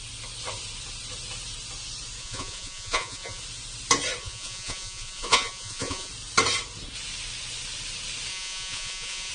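Shredded vegetables (bamboo shoots, carrot, peppers) sizzling in hot oil in a stainless-steel wok as they are stir-fried, with a metal spatula clinking and scraping against the pan about five times. The sizzle cuts off abruptly just before the end.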